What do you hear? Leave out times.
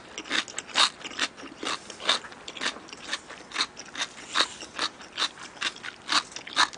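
Close-miked chewing of a mouthful of tofu and beef from a bulgogi hot pot.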